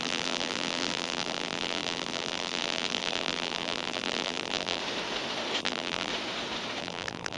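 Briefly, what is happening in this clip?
A Series 500 Shinkansen pulling out along the platform, a broad rush of motor and wheel noise that slowly fades.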